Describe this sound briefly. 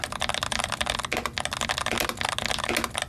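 Typing test on an NK65 Entry mechanical keyboard with lubed, switch-filmed Milky Gateron Yellow linear switches in a polycarbonate case, with an aluminium plate and a silicone dampener inside. The keys clack in fast runs broken by short pauses, with a few louder single strikes, and the typing sounds like 'butter'.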